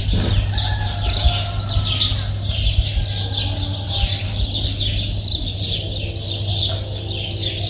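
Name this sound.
bird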